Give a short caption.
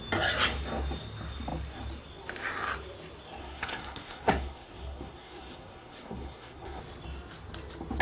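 A metal spoon stirring and scraping thick rava pongal in a metal kadai.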